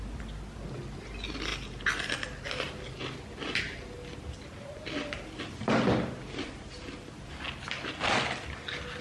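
A person eating from a bowl: chewing and a fork clicking and scraping in the bowl, with two louder knocks a couple of seconds apart in the second half.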